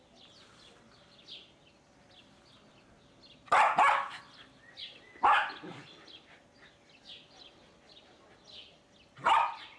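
A dog barking three times, single loud barks about three and a half, five and a half and nine and a half seconds in, with birds chirping faintly throughout.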